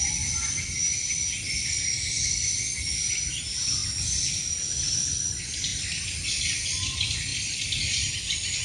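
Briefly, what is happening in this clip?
Insects chirping.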